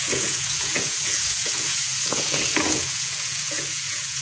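An onion, capsicum and green-chilli masala sizzling in a metal pan while a steel spoon stirs it, with short scrapes of the spoon against the pan every half second or so. The ground spice powders and turmeric are being fried into the onions.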